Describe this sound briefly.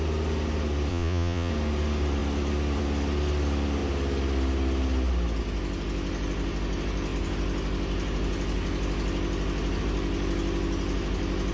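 Kawasaki 400cc four-cylinder engine in a quad bike, running on its first start after an engine swap.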